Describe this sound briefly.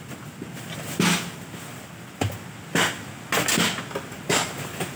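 Dry bamboo being chopped and broken.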